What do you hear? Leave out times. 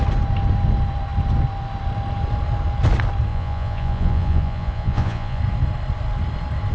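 Wind buffeting and road rumble on a GoPro's microphone mounted low on a moving bicycle, with scattered short knocks from bumps in the road.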